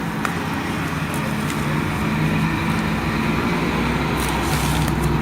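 Steady low background hum with a few faint ticks; a deeper rumble swells in from about two-thirds of the way through.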